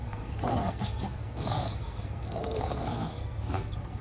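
Breathy, snuffly sounds from a person close to the microphone: a short one about half a second in, another just before two seconds, and a longer one around three seconds. A steady low hum runs underneath.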